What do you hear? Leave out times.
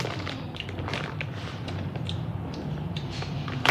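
Doritos tortilla chips being eaten: a run of crisp crunching crackles from chewing and the foil bag.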